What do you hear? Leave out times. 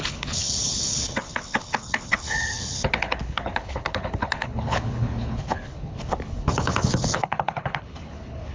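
A cleaver chopping raw seafood meat into a paste on a wooden cutting board, in quick runs of sharp chops.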